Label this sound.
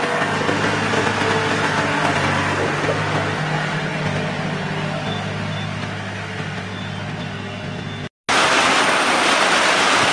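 rain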